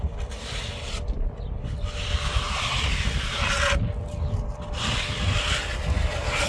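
Trowel scraping over cement in a few long strokes, each lasting a second or two, over a steady low rumble.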